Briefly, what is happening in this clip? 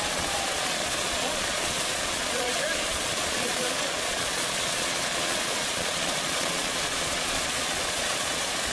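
Waterfall pouring over granite rock: a steady, unbroken rush of falling water.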